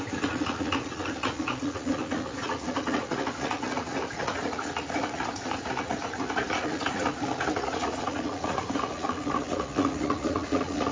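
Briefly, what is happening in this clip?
Metal meat grinder running, forcing coloured jelly and ice through its perforated plate: a steady mechanical hum with continuous rattling.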